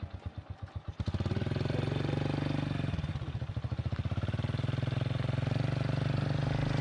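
Small motorbike engine running under two riders: separate low putts at first, then about half a second in it grows louder and denser as the bike speeds up, and it holds a steady drone.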